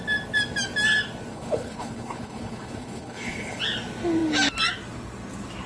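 Water-filled ceramic bird whistle warbling in quick pulses for about the first second. A few shorter chirping notes and a sharp click follow between three and five seconds in.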